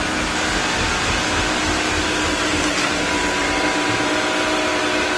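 Ecovacs Deebot N79 robot vacuum running: a steady motor hum with a faint, even whine.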